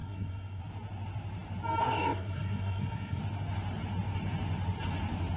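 Short single blast of a WDP4D diesel locomotive's horn about two seconds in, over the low rumble of the approaching train, which slowly grows louder.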